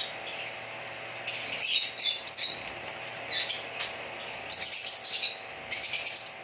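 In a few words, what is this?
finch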